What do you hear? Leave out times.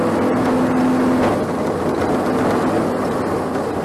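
Onboard sound of a Bandolero race car's Briggs & Stratton 570cc Vanguard V-twin engine running under load around a short oval.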